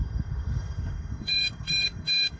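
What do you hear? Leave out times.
A drone's remote controller sounding a warning.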